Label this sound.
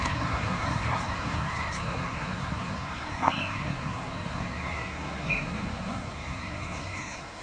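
bird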